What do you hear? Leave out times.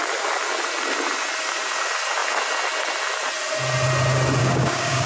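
Wind and water rushing past a boat under way.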